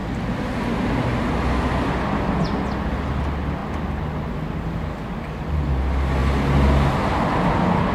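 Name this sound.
road traffic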